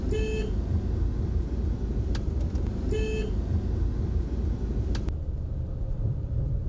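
Road and engine noise inside a moving Suzuki car's cabin, a steady low rumble, with two short car-horn beeps, one about half a second in and one nearly three and a half seconds in.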